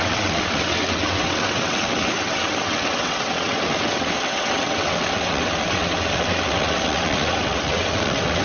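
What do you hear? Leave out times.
Kubota PRO 588i-G combine harvester's diesel engine running steadily.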